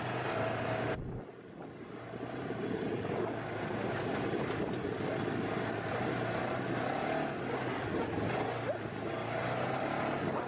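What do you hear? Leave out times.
Off-road dune buggy running along a sandy, bumpy track, heard from inside the open buggy, with wind rushing over the microphone.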